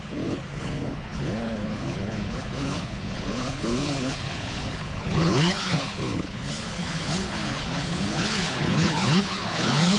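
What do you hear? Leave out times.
Several small youth dirt bikes ride past one after another through mud, their engines revving up and down as the riders work the throttle.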